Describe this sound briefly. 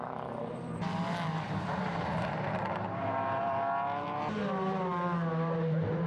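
Race car engines at hard throttle on a circuit, climbing in pitch through the revs and dropping at each gear change and lift for the corners, one car after another.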